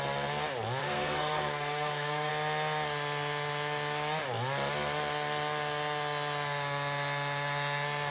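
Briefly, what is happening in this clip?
Chinese-made two-stroke chainsaw running at high revs while cutting mahogany wood, its engine note dipping briefly and recovering about a dozen times.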